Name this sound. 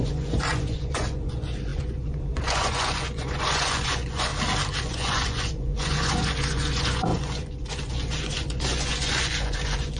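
paper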